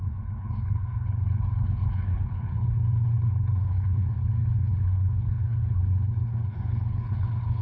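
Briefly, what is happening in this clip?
Diesel locomotives leading a CN freight train, their engines running with a deep, steady rumble that grows louder as the train approaches, with a thin whine above it.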